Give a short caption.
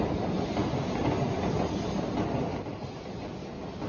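N700-series Shinkansen train arriving at a station platform, its cars rolling past at low speed.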